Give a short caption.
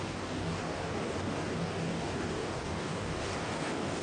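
Breaking surf and rushing water with wind buffeting the microphone, over the steady low drone of a motor yacht's engines.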